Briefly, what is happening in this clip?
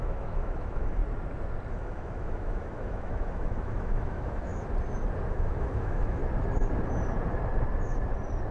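Jet airliner engines running loud and steady with a deep rumble and a high whine.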